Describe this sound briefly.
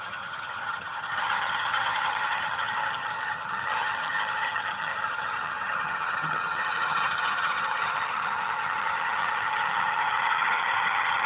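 Onboard sound decoder of an HO-scale ALCo diesel locomotive model, playing prime-mover engine sound through its small speaker. It runs steadily.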